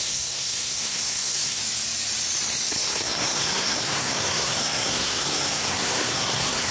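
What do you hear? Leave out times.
Air-fed bed-liner spray gun spraying Raptor liner.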